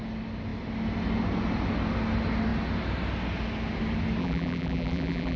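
Road traffic: cars driving past on a multi-lane road, a steady rush of engine and tyre noise with a constant low hum underneath.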